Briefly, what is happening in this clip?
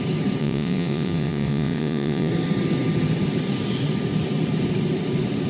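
Jet airliner cabin noise during landing: a steady rumble of engines and airflow.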